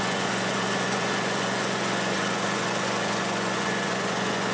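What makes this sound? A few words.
lawn tractor engine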